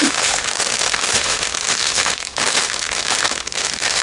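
Candy packaging crinkling and crackling as it is handled and opened, with one sharper crackle about a second in.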